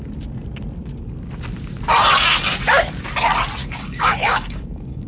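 Blue heeler barking in loud, harsh bursts from about one and a half seconds in, the first the longest and loudest, then twice more over the next two seconds, over a low steady hum from the film's soundtrack.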